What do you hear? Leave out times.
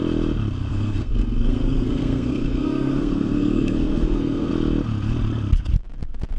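WPB 160R pit bike's 160cc four-stroke single-cylinder engine running under load as the bike is ridden.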